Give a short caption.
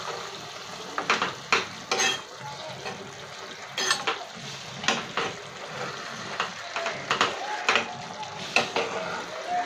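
A spatula stirring and gently turning a thick onion masala with boiled eggs in a kadai. Irregular scrapes and light knocks against the pan sound over a steady sizzle of the gravy simmering.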